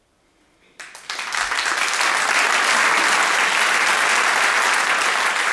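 Audience applauding: after a hush of about a second it starts suddenly, swells within a second to a dense, steady clapping and eases off slightly near the end.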